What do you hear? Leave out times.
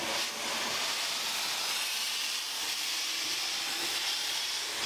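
Small steam tank locomotive hissing loudly as it moves off, steam blowing from its cylinder drain cocks around the wheels.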